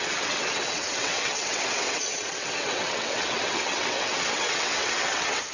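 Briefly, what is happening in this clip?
Freight cars of a mixed train (tank cars, boxcars and covered hoppers) rolling past close by: a loud, steady rush of steel wheels on the rails, with a few brief dips.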